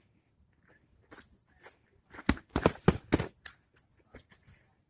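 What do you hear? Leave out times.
Foam-padded sparring swords striking padded shields and bodies.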